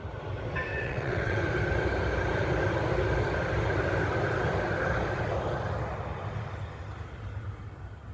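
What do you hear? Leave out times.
An old Frankfurt U2-type light-rail train passing close by on the rails.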